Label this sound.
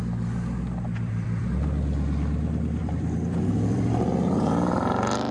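car exhaust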